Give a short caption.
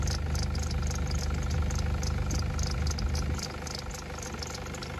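Nissan Navara's engine idling steadily, heard close up in the engine bay, with a regular light ticking over the running.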